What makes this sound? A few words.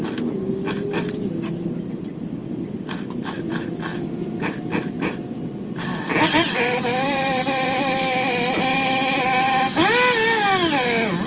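pole saw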